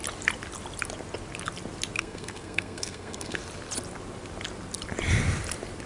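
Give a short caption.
Two people chewing and crunching fried snacks close to the microphone: many small crisp crunches and mouth clicks.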